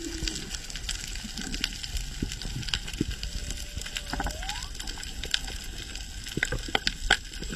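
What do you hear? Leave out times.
Underwater ambience at a reef heard through the camera underwater: constant crackling clicks and water noise.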